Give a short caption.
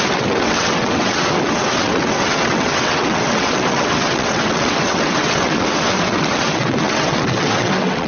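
Multiple rocket launchers firing a salvo.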